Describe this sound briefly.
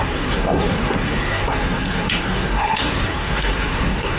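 Close-up eating sounds: short wet smacks, squeaky slurps and small clicks as watermelon is bitten and seafood pieces are sucked, over a steady low hum.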